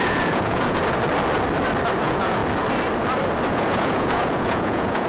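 Wooden roller coaster train rattling and rumbling along its track at speed, mixed with heavy wind buffeting the cheap head-worn camera microphone. The sound is steady and so loud that it sits close to the microphone's limit.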